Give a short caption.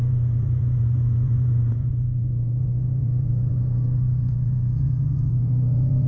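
Turbocharged Subaru Impreza WRX STI's engine and road noise heard from inside the cabin while cruising at highway speed, a steady drone.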